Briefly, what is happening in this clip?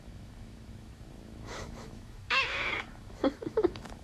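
Domestic cat purring steadily, close up, while it nuzzles and mouths a person's cheek.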